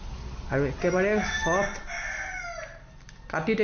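A long, pitched animal call that starts under a second in and lasts about two seconds, ending in a falling glide.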